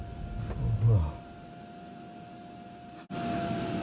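Suction hose vacuum machine running steadily, first faint, then much louder after a sudden cut about three seconds in. A man's voice sounds briefly about a second in.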